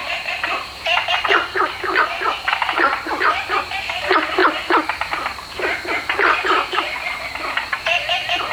富陽自然生態公園, Taipei City, Taiwan - Frogs chirping
In the park, Frog sound, Ecological pool
Zoom H2n MS+XY